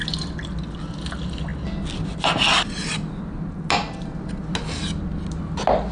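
Kitchen knife slicing snap peas and aloe vera on a cutting board: rubbing and scraping, with two sharp knocks of the blade on the board about two seconds apart, over a steady low hum.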